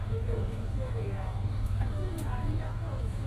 Zhongshan District, Taipei City - Chat between elderly
Chat between elderly, Traffic Sound, Motorcycle sound, Binaural recordings, Zoom H4n + Soundman OKM II